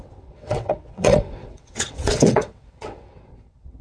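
A small metal tool clinking and scraping against the screws and steel frame of a Seagate ST-225 hard drive as it is being taken apart: a handful of irregular sharp clicks with short metallic ringing, the loudest a little after one second and just before the middle.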